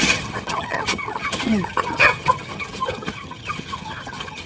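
Free-range chickens clucking, with one loud sharp call about one and a half seconds in.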